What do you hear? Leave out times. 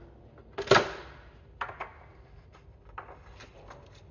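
Workshop tool work: light clicks and knocks of parts being handled.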